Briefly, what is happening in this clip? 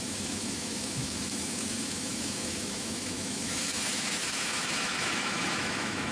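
Diced pork with garlic and onion sizzling in a hot stainless-steel frying pan.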